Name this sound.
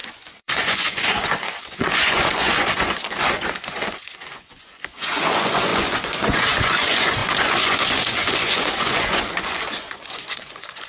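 rustling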